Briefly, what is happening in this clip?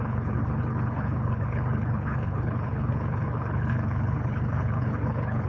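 Small boat's engine idling steadily.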